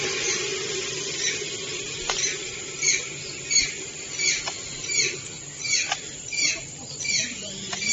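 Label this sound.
animal call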